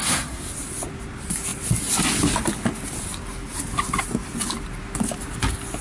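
Unboxing handling sounds: cardboard rustling and scraping as a plastic submersible pump and its coiled power cable are pulled from the box, with a few sharp knocks, the loudest about one and a half seconds in and near the end. A faint steady hum runs underneath.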